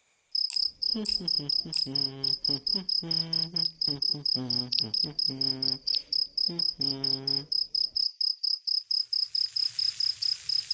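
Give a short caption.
Crickets chirping in a steady, rapid pulse.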